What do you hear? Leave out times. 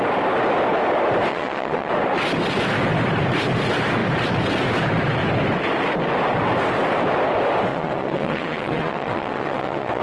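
Artillery barrage: shells bursting one after another over a dense, continuous din, loud throughout with no let-up.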